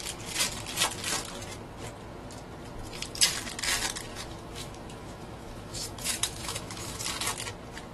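Foil trading-card pack wrappers being torn open and crinkled, in four short spells of crackling a few seconds apart.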